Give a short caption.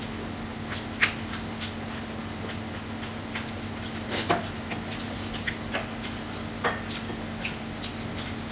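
Close-miked eating sounds: scattered small clicks and wet smacks of chewing and of fingers pulling fried fish off the bone, over a steady low hum.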